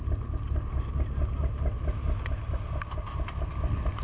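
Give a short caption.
A boat engine running steadily, with a regular pulsing beat over a low rumble, and a few light clicks scattered through.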